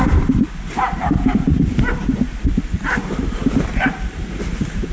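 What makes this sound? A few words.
footsteps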